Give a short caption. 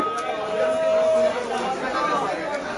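Busy market chatter of several voices.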